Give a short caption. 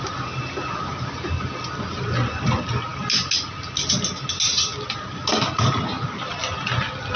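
Tofu pieces deep-frying in hot oil in a metal wok, with a faint steady sizzle.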